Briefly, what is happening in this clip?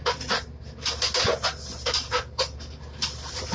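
Handling and rummaging noises: a run of small clicks and taps.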